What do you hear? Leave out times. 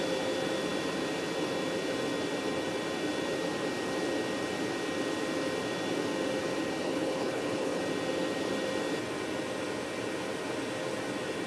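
Steady whine and air rush of an aircraft gas turbine running on the ground, with several thin high tones over a broad hiss.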